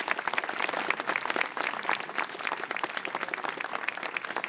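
A crowd applauding, with dense, steady clapping.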